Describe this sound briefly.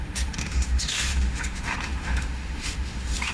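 Pages of a picture book being turned and handled: a few short, faint paper rustles and scrapes.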